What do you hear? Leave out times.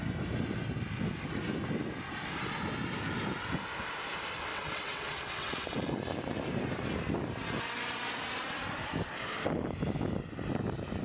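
Small turbine engines of radio-controlled model jets flying past: a loud, continuous jet rush and whine whose tone sweeps up and down as each plane passes.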